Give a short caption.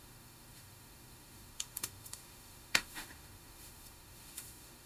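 Scattered small clicks and taps of glitter vials being handled and tapped around a glass bowl.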